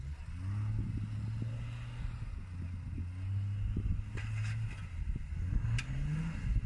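Off-road 4x4's engine revving up and then holding a steady low note under load as it crawls over rocks, with the revs climbing again near the end. A few sharp clattering knocks come from the vehicle working over the rocks, the loudest about six seconds in.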